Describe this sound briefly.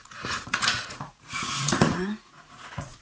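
Hand-cranked stainless-steel pasta machine being turned.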